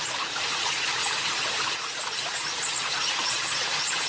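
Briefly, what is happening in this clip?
Small shallow stream trickling and burbling over stones, steady throughout.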